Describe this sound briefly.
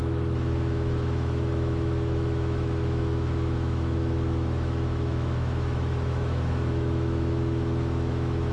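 Cessna 172F's six-cylinder Continental O-300 engine and propeller running steadily in flight, heard from inside the cabin as a constant low drone with a steady higher hum over it.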